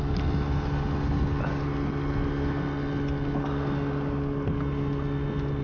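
A boat motor running steadily at one unchanging pitch, with wind rumbling on the microphone.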